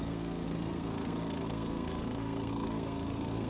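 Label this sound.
leaf blower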